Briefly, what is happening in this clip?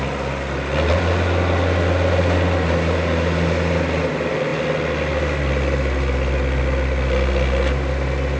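Norcar A72 mini loader's engine running and revving up and down as it scoops, drives and lifts its bucket.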